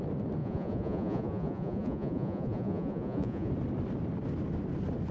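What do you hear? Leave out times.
Steady low wind rumble buffeting the microphone on the open deck of a tour boat under way, with the boat's engine and the rush of its wake beneath it.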